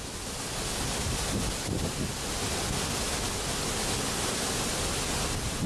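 Steady rush of a large waterfall close by, swelling over the first second and then holding, with occasional low buffeting of wind on the microphone.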